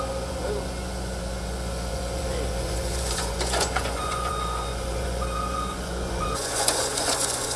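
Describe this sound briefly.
Skid steer loader engine running steadily, with the hydraulic-driven drum of an EZ-Screen 100 trommel soil screener turning and soil and small stones rattling and crackling through the screen and pattering down onto the pile.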